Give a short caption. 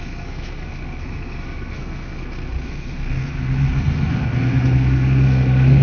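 Mercedes-Benz Citaro city bus engine idling steadily.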